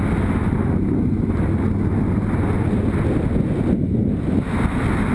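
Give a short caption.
Motorcycle engine running under way on a dirt track, heard under heavy wind buffeting on the bike-mounted camera's microphone: a loud, steady rumble with stretches of hiss that come and go.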